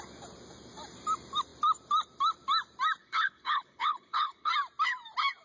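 Puppy yipping over and over, a run of short, high cries that each rise and fall in pitch, about three a second, getting louder from about a second in.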